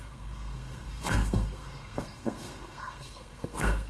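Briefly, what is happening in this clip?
Kitchen knife cutting through a raw peeled potato and knocking down onto a wooden cutting board: four sharp chops at uneven intervals, with a couple of faint taps between them.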